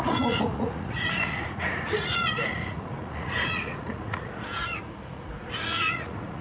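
Siamese-type (snowshoe) kitten meowing over and over, about a dozen short, high calls, one or two a second: insistent greeting meows from a kitten that was left alone and wants attention.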